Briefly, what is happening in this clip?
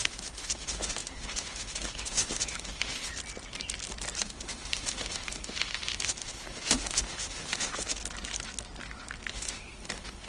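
Wicker bicycle basket and its wire cover creaking and rattling as the bike rides along: a steady run of small clicks and crackles over a low rumble.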